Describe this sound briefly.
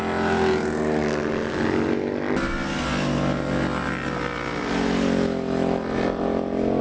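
Motorcycle engines running at speed through the bends, their pitch shifting with the throttle.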